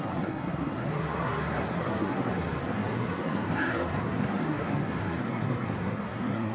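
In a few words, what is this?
traffic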